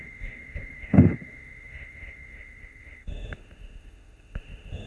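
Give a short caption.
Night chorus of insects chirping in an even rhythm over a steady high drone.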